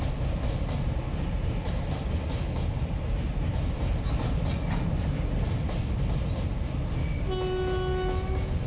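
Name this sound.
freight train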